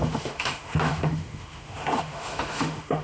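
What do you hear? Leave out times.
A Siamese cat rummaging in a tea box: irregular rustling of tea-bag sachets and small clicks and knocks against the box, close to the microphone.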